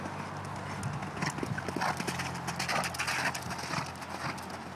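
Hoofbeats of a Connemara mare moving on the arena's gravelly footing after a jump, an irregular run of thuds that grows fainter near the end as she moves away.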